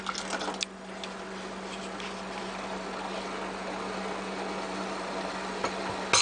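Sugar syrup simmering and bubbling in a steel saucepan on an electric stove, still short of the one-string stage, over a steady low hum. A few light clicks of a spoon against the pot come in the first second, and a short knock comes just before the end.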